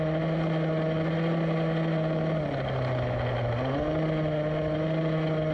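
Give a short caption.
The two-stroke petrol engine of a 1/5-scale Rovan Baja RC buggy running at a steady cruising buzz.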